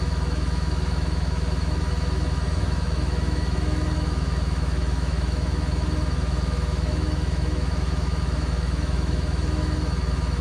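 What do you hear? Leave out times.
Tow truck's engine idling steadily, heard from inside the cab.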